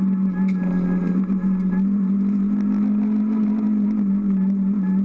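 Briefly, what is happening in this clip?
Rally car's engine heard from inside the cabin, held at high revs along a stage, its pitch dropping briefly at each gear change or lift and climbing again.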